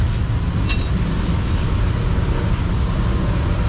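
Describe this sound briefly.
A steel cleaver chopping roast meat on a wooden chopping block.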